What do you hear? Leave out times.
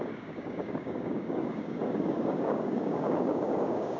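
Airbus A330-300 jet engines during the landing roll-out.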